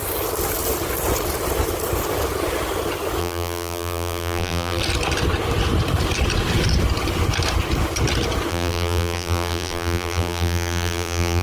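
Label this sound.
wind noise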